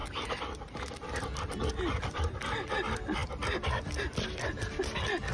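A black Labrador panting as it walks, in quick short breaths, with sharp clicks scattered through.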